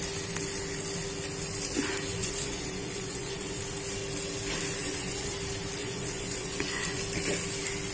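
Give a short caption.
Light sizzling of oil in a preheated aluminium pressure cooker as balls of litti dough are set into it one by one, with a few soft taps as they land.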